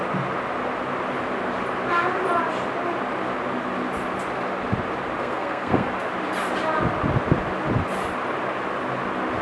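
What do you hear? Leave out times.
A steady hum and rushing noise of the room.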